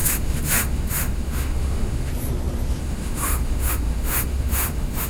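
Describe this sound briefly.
Pencil strokes on paper.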